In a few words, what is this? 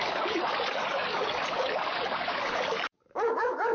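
dog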